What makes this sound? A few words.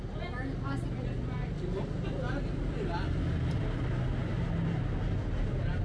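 bus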